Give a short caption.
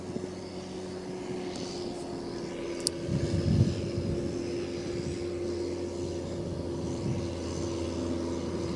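A passing engine.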